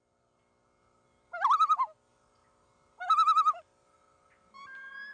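A bird calling: two loud wavering, trilled calls about a second and a half apart, then a fainter, longer steady whistled call near the end.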